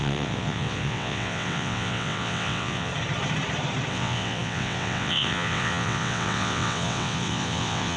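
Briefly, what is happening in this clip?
Road traffic on a flooded street: motorcycles, auto-rickshaws and cars driving through the water as a steady wash of engine and water noise.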